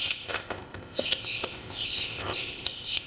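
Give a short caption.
Metal clicking and scraping of a screwdriver prying a stubborn snap ring out of the top of a 2000 KTM 300 EXC fork tube.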